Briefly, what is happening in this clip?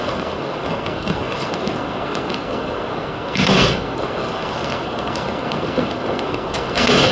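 Staple gun fastening kraft-faced fiberglass insulation to wooden roof rafters.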